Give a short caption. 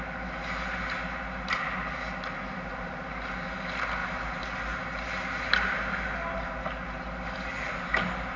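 Steady mechanical hum filling an indoor ice rink.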